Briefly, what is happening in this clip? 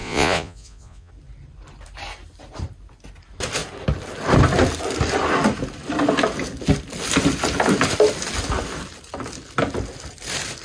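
A cardboard box being opened and unpacked by hand: irregular scraping and rubbing of cardboard flaps and a moulded pulp packing insert.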